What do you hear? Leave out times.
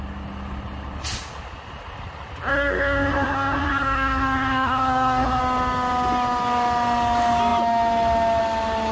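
Parade vehicles give a string of short horn toots.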